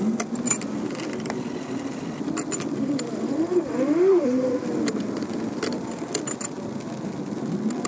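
A blade scraping rust off the steel stanchion tubes of a bicycle suspension fork: steady scraping strokes with scattered sharp clicks as the blade catches.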